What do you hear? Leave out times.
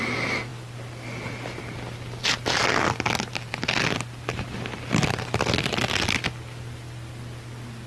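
A sheet of paper rubbed, crinkled and pulled across the camera lens right at the microphone, in a dozen or so irregular rustling bursts.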